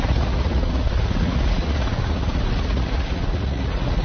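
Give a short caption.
Helicopter rotor and engine noise in three cut-together recordings. First a tandem-rotor Chinook running loud at close range.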